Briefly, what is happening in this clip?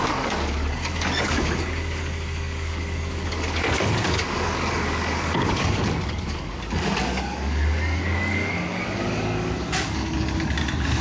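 Automated side-loader garbage trucks at work: a natural-gas truck's engine hums steadily while its hydraulic arm lifts and tips a wheeled trash cart, with several sharp knocks and clatters as the cart is shaken out and set down.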